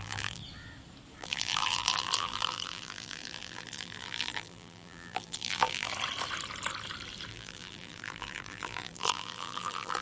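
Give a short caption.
Thick, frothy blended fruit juice poured from a jug into plastic cups, a splashing, gurgling stream filling one cup after another in several separate pours with short pauses between.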